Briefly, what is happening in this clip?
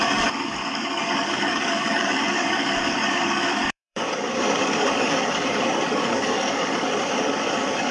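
Table-top wet grinder running, its rollers turning in the steel drum as they grind dosa batter: a steady mechanical hum.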